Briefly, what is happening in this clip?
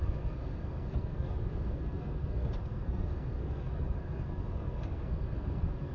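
Steady low rumble of a running car, with a few light clicks scattered through it.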